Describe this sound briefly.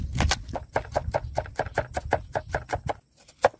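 Cleaver chopping garlic and red onion on an end-grain wooden cutting board, knocking on the board.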